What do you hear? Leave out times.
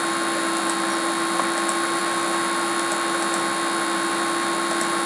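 Steady background hiss with a low electrical hum: room tone with no speech.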